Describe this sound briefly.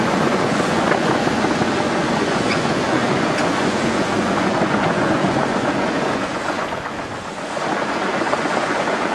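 Heavy diesel machinery running steadily.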